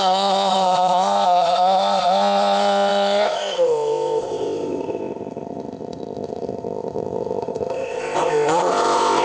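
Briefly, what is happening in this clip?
Echo two-stroke chainsaw with a hand-ground .325 chain cutting through a log at full throttle.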